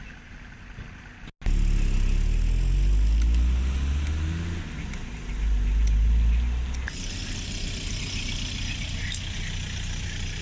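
A motor vehicle engine running close by, loud and low, its pitch shifting up and down for a few seconds after a sudden cut in. It gives way to a steadier, quieter high hiss.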